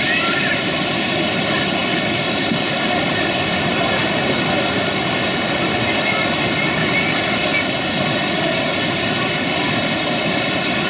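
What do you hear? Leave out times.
Steady engine drone with an even, unchanging pitch and faint high chirps over it.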